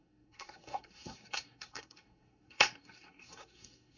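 Paper being handled and shifted around a paper trimmer and cutting mat: soft rustles and light taps, with one sharp click about three quarters of the way through.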